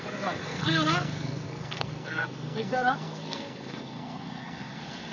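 People's voices and a laugh, in short bursts, with a low background hum.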